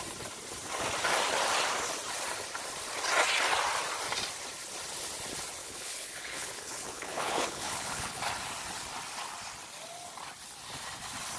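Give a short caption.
Skis sliding over packed, groomed snow, with louder hissing scrapes at intervals as the skis turn, and wind rushing over the microphone.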